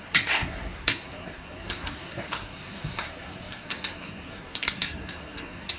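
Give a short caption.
Rustling and crinkling of a yellow padded mailer envelope being picked up and handled, with scattered small clicks.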